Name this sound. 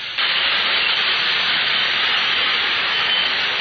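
road noise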